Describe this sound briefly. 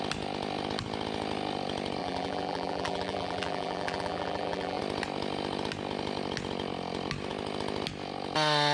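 Husqvarna 445 two-stroke chainsaw with a 16-inch bar felling a pine. It is blipped a few times.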